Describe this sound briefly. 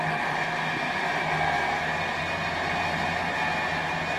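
Motor of a homemade hitch-mounted motorcycle loader running steadily as it hauls a heavy touring motorcycle up the tilting track, with a few knocks from the mechanism.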